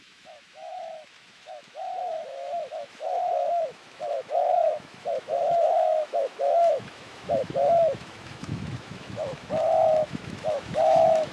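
Spotted doves cooing over and over: short, arched coos in quick runs of two or three, close and loud.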